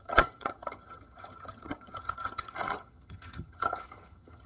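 Plastic shrink-wrap being torn and crinkled off a sealed box of trading cards. It makes irregular crackles, with a sharp snap about half a second in, and grows quieter after about three seconds.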